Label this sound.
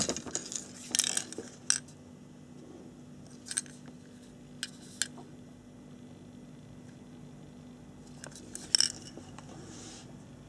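plastic bag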